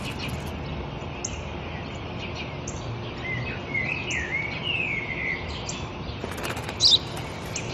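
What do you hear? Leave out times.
Sparrow chirping.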